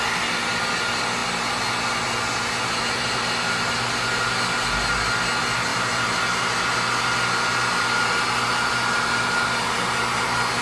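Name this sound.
heat gun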